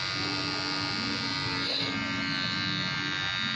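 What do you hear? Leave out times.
Electric hair clipper buzzing steadily as it cuts the hair at the side of the head.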